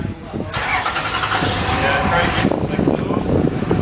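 An engine running, with a louder rushing burst of noise starting about a second in and lasting about two seconds.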